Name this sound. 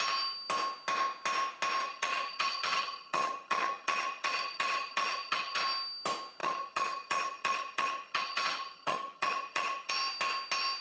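anvil hammering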